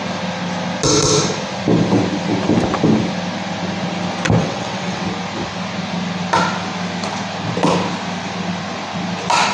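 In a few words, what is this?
spoon on pot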